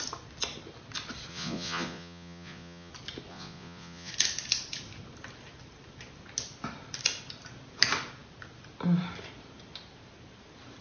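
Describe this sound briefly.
Crab-leg shells cracked and picked apart by hand: irregular sharp snaps and crackles of shell, with wet sucking and chewing of the crab meat.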